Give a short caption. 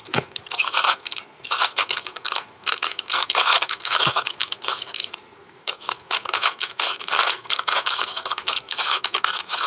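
Plastic pieces of a Turnstile twisty puzzle clicking and rattling as its discs are turned by hand, in bursts of quick turns with short pauses between them.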